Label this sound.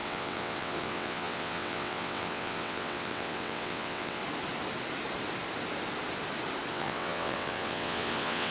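stream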